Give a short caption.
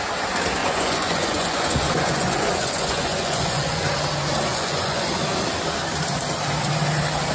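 O scale model train running around three-rail track: a steady whir and rumble of the locomotive's motor and wheels on the rails, with a low hum that comes and goes.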